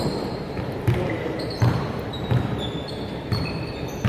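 A basketball bouncing on a hardwood gym floor, about six thuds at irregular intervals, with short high sneaker squeaks on the court in between.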